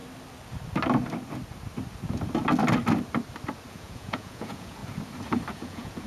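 Moulded plastic lid being set onto a plastic catamaran bait boat's hull and pressed down: an irregular string of plastic knocks and clatters, busiest about two and a half seconds in.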